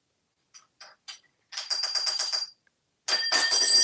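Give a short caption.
An African grey parrot rattling the metal shower-drain grate with his beak.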